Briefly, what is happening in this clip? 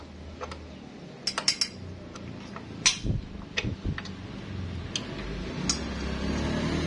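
Light metal clinks and taps of a wrench and brake pedal linkage parts being handled and fitted.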